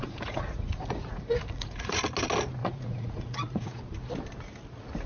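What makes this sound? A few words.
boat gear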